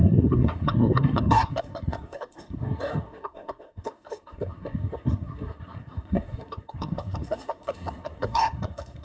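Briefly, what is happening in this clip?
A chicken clucking over and over in short, irregular calls, while a low rumble comes and goes underneath.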